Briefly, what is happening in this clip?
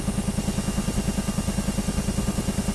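Film projector running.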